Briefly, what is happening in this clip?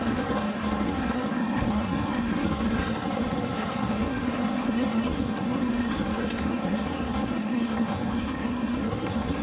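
Hino Blue Ribbon RC monocoque bus's diesel engine running at a steady, unchanging pitch.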